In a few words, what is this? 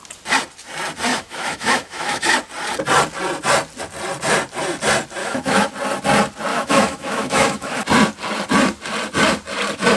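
hand saw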